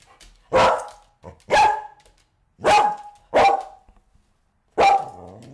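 A dog barking: five short barks about a second apart, the last one drawn out a little longer.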